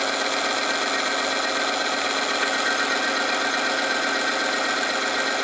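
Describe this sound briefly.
Oil friction test machine running: its electric motor turns a shaft in a bath of 10W40 engine oil heated to 100 °C, while a weighted lever presses the test sample against it. It gives a steady mechanical whine with grinding.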